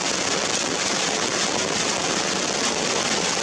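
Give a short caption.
Steady rain falling on leaves and wet rocks, an even hiss of many drops with no break.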